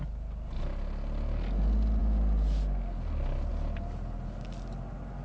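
Low rumble of a car driving up, the Toyota GR Corolla's turbocharged three-cylinder engine, swelling about one and a half seconds in and then easing.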